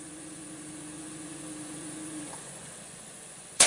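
A single shot from a Glock Model 40 10mm pistol about three and a half seconds in, sharp and loud, ringing out for about half a second. Before it a steady low hum runs and stops about a second before the shot.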